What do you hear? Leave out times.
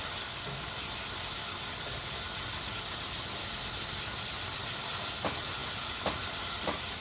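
Wood lathe and workshop running with a steady hiss.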